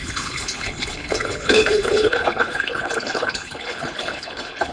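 Water dispenser running a stream of water into a metal-rimmed tumbler as it fills. There is one sharp knock a little under two seconds in.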